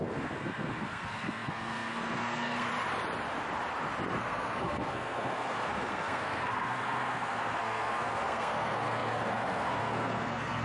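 A New Flyer Xcelsior city bus running, with steady engine hum and road noise; the engine hum swells near the end, then drops off abruptly.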